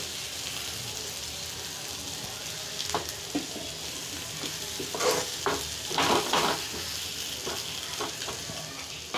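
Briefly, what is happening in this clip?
Halved boiled eggs and onion masala sizzling in oil in a non-stick kadai, with a wooden spatula scraping and tapping the pan as the eggs are turned over.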